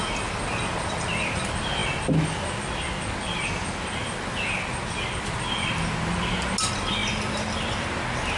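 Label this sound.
bird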